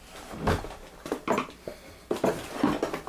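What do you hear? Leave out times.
Handling noise at a wooden workbench: irregular knocks, clicks and rustling as things are moved and shifted about, in several short flurries.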